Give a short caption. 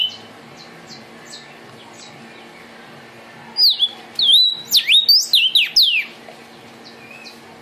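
Vermilion cardinal (cardenal guajiro) singing.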